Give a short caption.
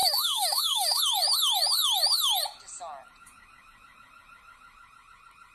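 STANIOT home-security alarm panel's built-in siren going off.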